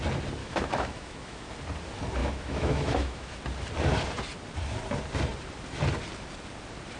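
Damp laundry being pulled by hand out of the stainless steel drum of a Miele Softtronic W 435 front-loading washing machine: irregular rustling of wet fabric and a few soft knocks against the drum, fading out near the end.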